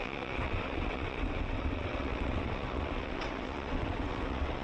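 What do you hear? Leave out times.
A JR E231-series electric train standing at a station platform.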